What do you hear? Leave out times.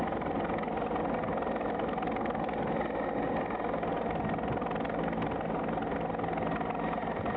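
Bell 412 helicopter's twin turbines and four-blade main rotor running steadily overhead: a loud, continuous rotor and turbine noise with no breaks.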